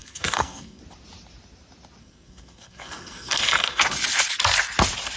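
Paper and cardstock pages of a handmade junk journal being turned by hand: a short rustle about half a second in, then a run of rustles and page flaps with a couple of sharp snaps near the end.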